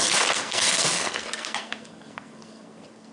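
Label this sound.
plastic bag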